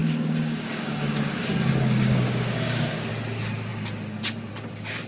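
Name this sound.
motor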